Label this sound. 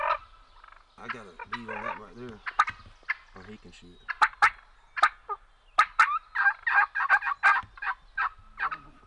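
turkey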